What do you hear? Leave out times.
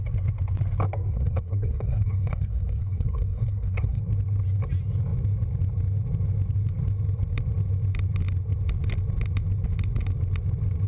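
Wind buffeting and road rumble on a bicycle's handlebar camera while riding along a tarmac road: a steady low roar, with frequent small clicks and rattles.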